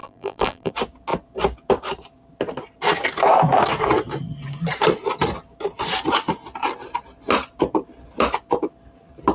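Cardstock and chipboard being folded and rubbed down with a bone folder: dry rubbing and scraping strokes along the creases, broken up by many small ticks and clicks of the stiff paper being handled.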